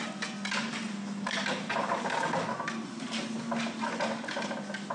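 Irregular knocks and scuffs of a detection dog's paws and claws on a wooden pallet and plywood odor wall as it searches the scent holes.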